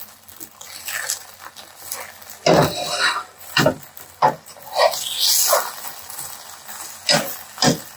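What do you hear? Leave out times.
A quesabirria taco frying in a pan with a light sizzle, while a utensil knocks and scrapes against the pan.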